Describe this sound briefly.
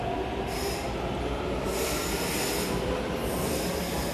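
A Taipei Metro C371 train running along the platform behind the screen doors: a steady rumble of steel wheels on rail with a faint motor whine that slides a little lower.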